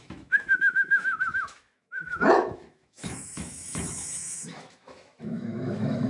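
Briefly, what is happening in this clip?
A dog whining and yelping.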